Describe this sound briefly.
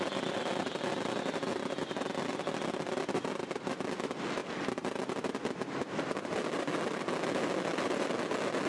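Daylight fireworks: a dense, unbroken barrage of firecracker and shell bangs, so rapid that they merge into one loud, continuous crackle.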